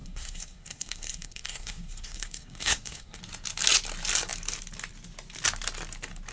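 A Panini Revolution basketball card pack's wrapper crinkling as it is handled and torn open, with a few louder crackles and rips in the second half.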